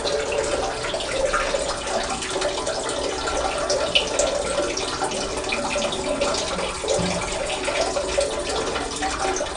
Capuchos Convent, inner fountain, room resonance, wtaer
28 August 2010, 14:40